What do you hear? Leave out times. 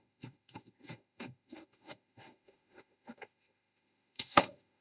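Small screwdriver working screws out of an antique Dictograph intercom's metal case.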